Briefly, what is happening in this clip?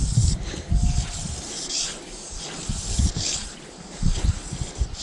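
Fly line swishing through the air in a few short strokes as a fly rod is false-cast, over irregular low thumps.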